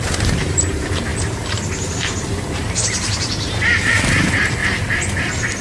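Wild birds calling: short high chirps scattered throughout, and a run of rapid, repeated honking-type calls starting about four seconds in and lasting under two seconds. Two soft low thumps, one about half a second in and one mid-run, over a steady low hum.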